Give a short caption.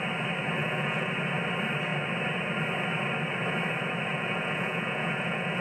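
Steady static hiss from a radio transceiver's receiver on the 11-metre band in upper sideband, with the sound cut off above about 3 kHz by the narrow filter.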